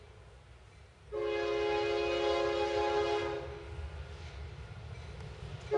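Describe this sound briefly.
Nathan K-5HL five-chime air horn on a CSX GE ES44DC diesel locomotive sounding the grade-crossing signal: two long blasts, a short one and a long one, the last dropping in pitch as the locomotive passes. After it, the diesel locomotives and the double-stack intermodal cars roll by with a building rumble and clickety-clack of wheels on rail joints.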